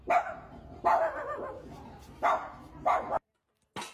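A dog barking in four short bursts, the second one longer. After a sudden break there is one brief, sharp sound near the end.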